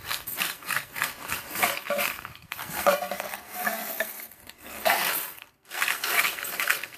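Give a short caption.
Coins rattling and clanking inside a tin-can coin bank as it is shaken upside down, with coins spilling out onto a pile of coins. The rattling comes in bouts with a few brief pauses.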